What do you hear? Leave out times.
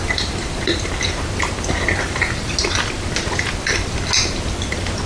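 A metal fork clinking and scraping on a plate as pork loin is cut and eaten: many short, light clinks at irregular intervals over a faint low hum.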